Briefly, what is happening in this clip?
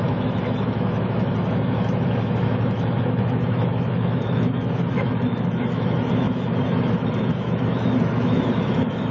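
Steady drone of a semi-truck's diesel engine and tyre noise heard from inside the cab while cruising at highway speed.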